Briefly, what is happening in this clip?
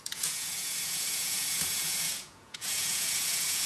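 Remote-controlled LEGO Technic tracked vehicle driving in stop-start runs.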